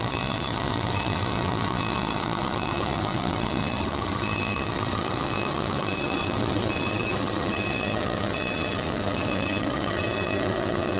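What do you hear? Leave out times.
Forklift reversing alarm sounding a single high beep over and over at an even pace, over the steady running of the forklift's engine.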